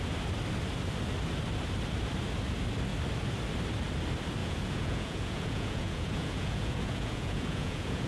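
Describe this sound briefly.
Waterfall plunging into a pool: a steady, unbroken rush of falling water and churning whitewater.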